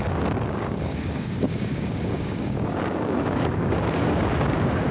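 Wind buffeting the microphone of a handheld phone: a steady low rumble of noise, with one brief tap about one and a half seconds in.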